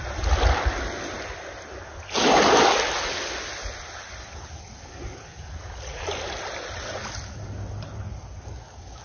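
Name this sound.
water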